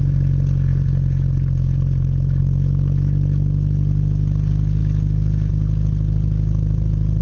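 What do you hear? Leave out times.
The 1959 Triumph TR3A's four-cylinder engine running at low revs as the car is driven slowly.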